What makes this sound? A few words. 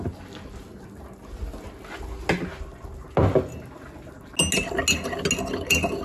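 coffee pouring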